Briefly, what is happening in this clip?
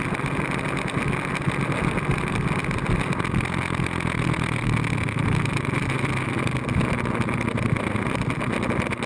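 Ducati 1098S sportbike's L-twin engine running at road speed, under a steady rush of wind on the microphone.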